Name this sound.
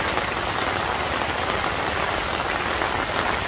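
rain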